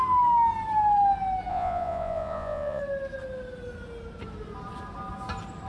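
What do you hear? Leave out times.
Ambulance siren wailing.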